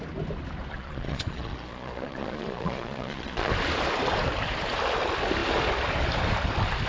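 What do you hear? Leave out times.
Wind buffeting the microphone and water noise aboard a Wanderer sailing dinghy under sail.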